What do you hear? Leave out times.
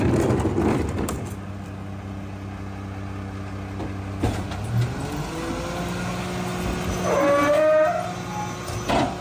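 Mack McNeilus rear-loader garbage truck packing trash: the diesel engine runs steadily while the hydraulic packer crushes and clatters the load in the hopper, with sharp knocks of bins against the hopper. Later the engine revs up and back down under the packer's load.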